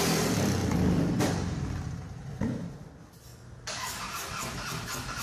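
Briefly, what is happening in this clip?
Touring bagger motorcycle engine idling.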